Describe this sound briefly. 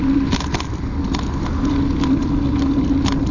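Wind rushing over a handlebar-mounted camera's microphone, with tyre and road rumble, as a mountain bike is ridden along a sidewalk. A steady low hum runs under it, and scattered sharp clicks and knocks come from the bike.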